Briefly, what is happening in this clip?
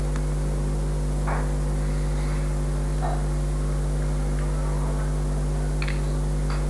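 Steady electrical mains hum with its overtones, with faint scattered ticks and rustles from hands handling wire and fabric petals.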